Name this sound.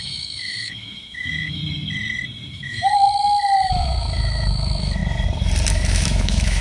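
crickets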